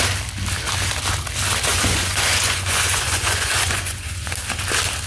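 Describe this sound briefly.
Plastic bubble wrap crinkling and crackling in irregular bursts as hands pull a wrapped carburetor part out and handle it.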